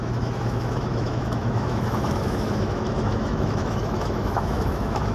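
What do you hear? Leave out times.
Vehicle engine and tyre noise heard from inside the cab while driving along a dirt road: a steady hum under a noisy rumble.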